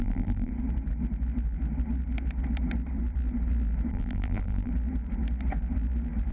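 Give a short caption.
Wind buffeting a bicycle-mounted camera's microphone while riding at race speed: a loud, steady low rumble.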